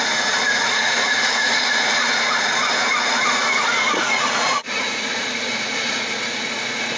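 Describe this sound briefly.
Small electric motor of a Lionel toy-train layout whirring steadily.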